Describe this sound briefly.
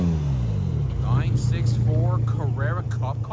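Sports car engines driving slowly past.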